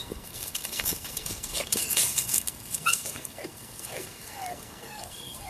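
Labrador retriever puppy whimpering: a run of short, falling whines about two a second, starting about three seconds in, after scattered rustling and scuffling.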